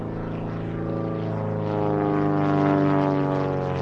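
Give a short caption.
Super Chipmunk aerobatic plane's piston engine and propeller droning overhead, the engine note bending up and down as it manoeuvres.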